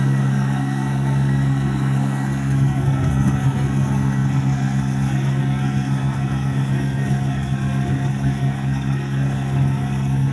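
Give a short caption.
Ride-on rice transplanter's engine running steadily while it plants rows of rice seedlings, growing gradually fainter as the machine moves away.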